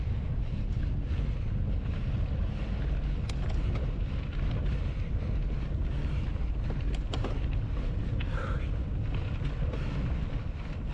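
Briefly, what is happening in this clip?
Wind buffeting the microphone of a GoPro on a mountain bike riding at speed: a steady low rumble with a few sharp clicks now and then.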